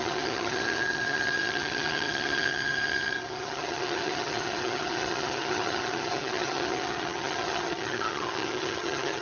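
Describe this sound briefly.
Tormach PCNC 1100 CNC mill milling an aluminum block, a steady spindle and cutting whine over a constant machine hum.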